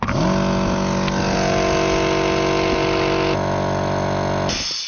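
Air compressor motor starting, spinning up quickly to a steady, loud run, then winding down and stopping near the end.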